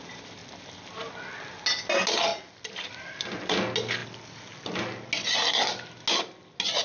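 Slotted metal spatula scraping and clinking against a metal wok while stirring a thick curry. The strokes are irregular and begin about two seconds in, after a quieter start.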